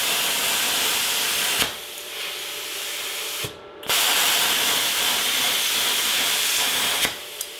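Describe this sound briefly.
Hitbox HBC45 IGBT plasma cutter cutting steel strip.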